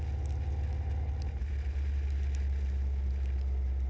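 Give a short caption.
Motorcycle engine running at road speed, heard from a riding camera, with a heavy low rumble.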